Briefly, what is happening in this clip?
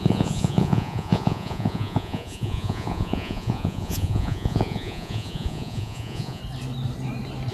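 Horses cantering on a sand arena: a continuous run of dull hoofbeats.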